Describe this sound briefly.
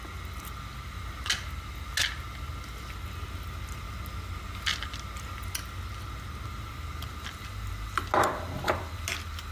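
Metal spoon knocking and scraping against a plastic electric chopper bowl as soaked moong dal is dropped in, a scatter of sharp clicks.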